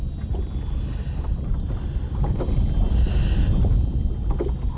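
Steady low rumble of wind on the microphone aboard a small boat, with light ticks and clicks from hands threading a soft-plastic grub onto a jig. A brief hiss comes about three seconds in.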